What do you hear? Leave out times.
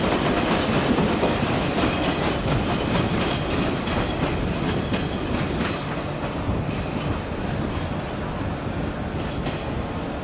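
A JR 113 series electric train running past close by, its wheels clicking over rail joints and points.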